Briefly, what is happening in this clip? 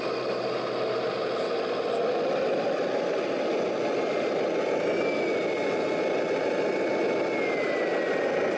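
Radio-controlled scale trucks running, with a diesel-style engine sound idling and revving under load.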